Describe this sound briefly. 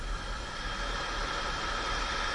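Small waves breaking and washing up a sandy beach.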